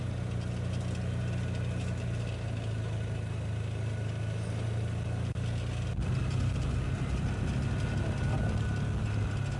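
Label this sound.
vehicle engine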